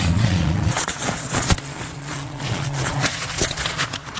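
Handling noise: clicks, scrapes and rustling as gloved hands and the camera move about under the truck. A steady low hum is there at the start and cuts off about a second in.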